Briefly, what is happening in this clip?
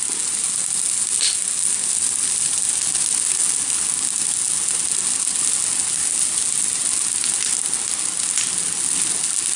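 Campfire crackling: scattered sharp pops over a steady high hiss.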